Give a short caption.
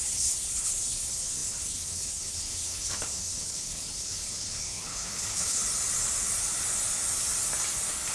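Garden hose spraying water onto a bicycle frame and wheels.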